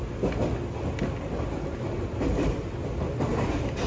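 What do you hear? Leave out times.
Ryutetsu Nagareyama Line commuter train running, heard from inside the carriage: a steady low rumble with irregular clicks and knocks from the wheels on the track.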